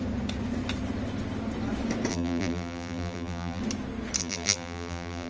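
Small metallic clicks and clinks of bolts and tools as a scooter engine's tappet cover is fitted back on, most of them about four to four and a half seconds in, over a steady low hum.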